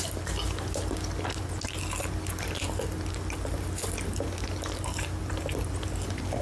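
A person chewing and biting food close to the microphone: irregular small mouth clicks and smacks, with no talking.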